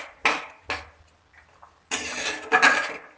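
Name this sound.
spatula stirring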